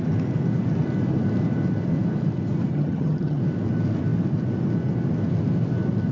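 Jet airliner's turbofan engines at takeoff thrust during the takeoff roll, heard from inside the cabin: a loud, even rumble with a faint high whine held on two steady notes.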